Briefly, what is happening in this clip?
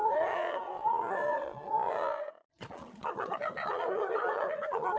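Several dogs barking and howling almost without pause.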